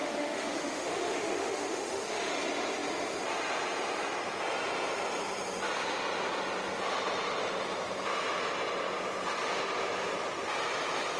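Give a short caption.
Robotic wire-fed (MIG/MAG) arc welding on a steel pipe.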